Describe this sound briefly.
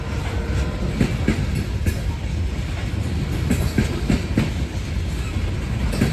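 Loaded coal train's hopper cars rolling past at close range: a steady rumble with the wheels clicking and clacking over the rail joints.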